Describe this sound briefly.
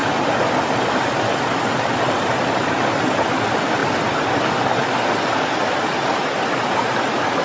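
Steady rush of a rocky mountain stream, an even, unbroken water noise.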